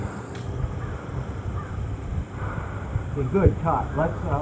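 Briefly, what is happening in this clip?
Birds cawing.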